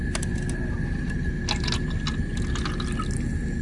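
Water being poured from a glass graduated cylinder into a Styrofoam cup, heard as a faint trickle with scattered drips and splashes, most of them between about two and three seconds in.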